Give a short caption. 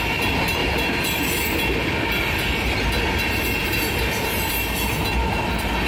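CSX freight train's cars rolling past at speed over a grade crossing: a steady, loud run of wheels on rail, with a steady high tone over it.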